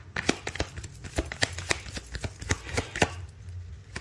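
Tarot deck being shuffled by hand: an irregular run of sharp card clicks and taps, several a second.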